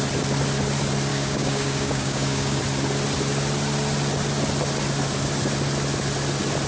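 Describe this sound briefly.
Motorboat engine running steadily at planing speed, one unchanging pitch over a constant hiss of water and wind.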